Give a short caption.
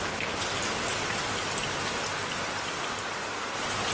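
Steady rain falling, an even hiss of many small drops.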